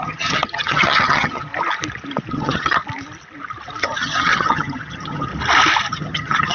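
Sea water splashing and sloshing as a fishing net is hauled in beside a bamboo raft, with a swimmer moving in the water at the net. Men's voices talk and call over it.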